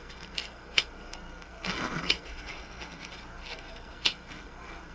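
A few scattered sharp clicks over quiet room tone, with one short breathy burst of a stifled laugh about one and a half seconds in.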